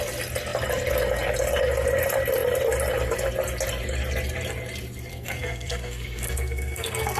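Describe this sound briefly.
Water pouring in a steady stream into a stainless steel gooseneck kettle as it is filled by weight.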